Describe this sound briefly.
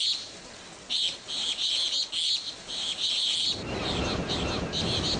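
Birds chirping in quick, irregular bursts of high calls.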